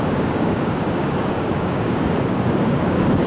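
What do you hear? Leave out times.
Sea surf washing against a rocky shore and concrete tetrapods.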